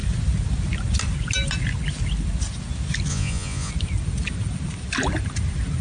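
Hands moving in shallow muddy water: two sharp snaps about a second in and a short splash near the end, over a steady low rumble.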